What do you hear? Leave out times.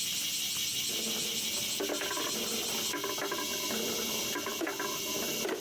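Small balls rolling and clattering along weathered wooden bench slats.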